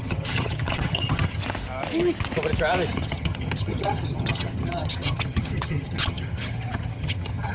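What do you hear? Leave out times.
Pickup soccer on a hard court: players' shouts and chatter over short knocks of a ball being kicked and shoes scuffing on the surface.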